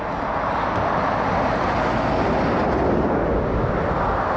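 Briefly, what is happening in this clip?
Road traffic on a dual carriageway.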